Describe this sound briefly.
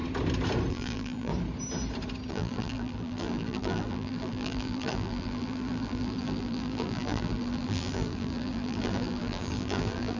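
Heil front-loader garbage truck with a Curotto Can arm pulling up and stopping.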